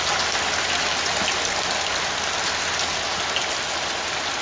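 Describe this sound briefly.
Rain falling steadily, with scattered raindrop ticks, slowly growing quieter.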